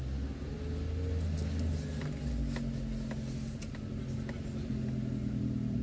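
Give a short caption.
Car engine and road rumble from a car driving slowly in town traffic. The engine note rises and falls several times as the car pulls away and eases off.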